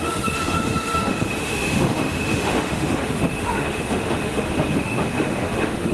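New York City Subway R160A-1 train pulling out and gathering speed past the platform: a steady rumble with wheels clacking over rail joints and a thin, steady high whine.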